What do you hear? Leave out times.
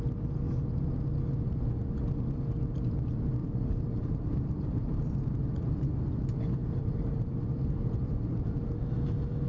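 Cabin noise inside an Airbus A330 descending on approach to land: the steady rush of airflow and drone of the turbofan engines, with a low hum and a steady whine holding its pitch.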